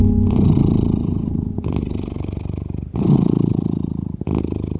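Domestic cat purring close to the microphone, a fast steady rattle broken by a brief gap about every second and a half as it breathes in and out.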